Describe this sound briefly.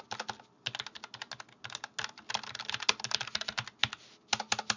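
Typing on a Logitech MX Mechanical keyboard with low-profile linear switches: fast runs of key presses, broken by brief pauses a few times.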